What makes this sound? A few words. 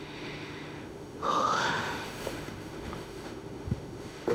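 sigh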